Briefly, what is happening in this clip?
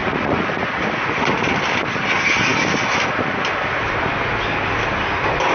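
Steady workshop noise with scattered clicks and a few sharp metal knocks.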